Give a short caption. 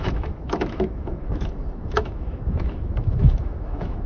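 Footsteps on a wooden boardwalk.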